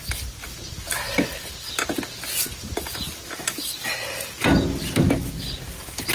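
Outer wheel bearing being worked by hand into a semi truck's steer axle hub, a very tight fit. Scattered light knocks of the metal parts, with two sharper knocks in the second half.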